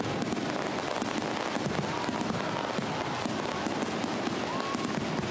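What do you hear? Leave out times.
Fireworks finale: many shells bursting in quick succession, a dense, unbroken crackle with frequent sharp reports and a few brief whistles.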